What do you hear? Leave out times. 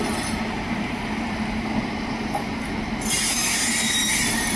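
Steady, loud rumble and rattle of train wheels on rail as an Indian Railways electric locomotive and its passenger coaches pass on the next track, with swells of rushing hiss as the coaches go by.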